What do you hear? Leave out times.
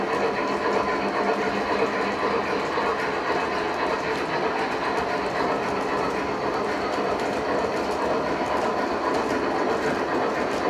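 Gauge 1 model freight train rolling past on the track: steady running noise of the wheels and drive, with a continuous light clicking of the wheels over the rail joints.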